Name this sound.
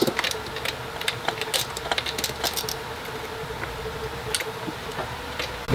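ratchet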